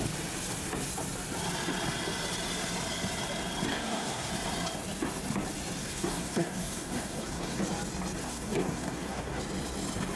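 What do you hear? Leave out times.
Steam locomotive, a GWR 4200 class 2-8-0 tank engine, giving off a steady hiss of steam as it works its train.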